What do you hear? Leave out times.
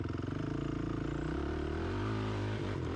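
ATV engine running under load up a hill, the revs rising and falling as the throttle changes.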